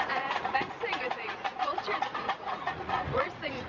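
Speech: people talking in conversation, answering a question.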